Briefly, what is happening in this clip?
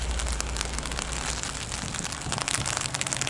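Steady rain with a vehicle engine humming underneath.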